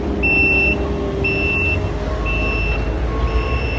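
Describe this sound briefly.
Kubota SSV75 skid steer's diesel engine running under load, its pitch shifting as the machine drives back and forth, with its reversing alarm beeping on and off.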